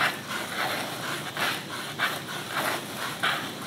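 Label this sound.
yarn winding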